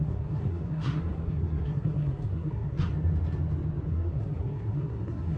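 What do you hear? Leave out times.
Steady low rumble inside a Schindler 7000 high-rise elevator car travelling upward at high speed.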